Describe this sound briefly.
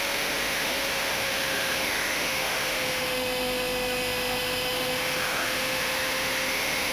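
Electric motor and propeller of an Electrafun RC plane running loud and steady, heard from a camera on its nose, the whine wavering slightly in pitch, with wind rushing over the microphone in several swells as the plane banks.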